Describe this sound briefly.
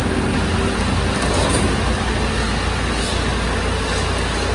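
Rear-loading garbage truck's diesel engine running steadily with a low drone while its rear bin lifter works.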